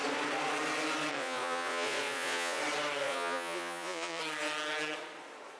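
Racing motorcycle engine revving hard as it accelerates up the street and passes close by, its pitch climbing and falling back twice. The sound drops away about five seconds in.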